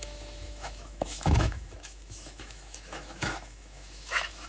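Kittens playing with a paper gift bag and ribbon on a sofa cushion: a few soft thumps and rustles, the loudest about one and a half seconds in.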